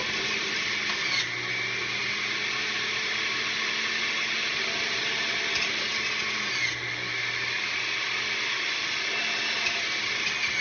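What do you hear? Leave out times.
Centrifugal juicer running.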